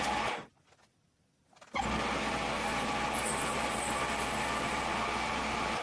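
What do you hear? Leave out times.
Metal lathe running, its spindle turning an aluminium piston while a ground high-speed-steel tool plunges in to cut the O-ring grooves. The sound comes in four stretches that start and stop abruptly, with near silence between.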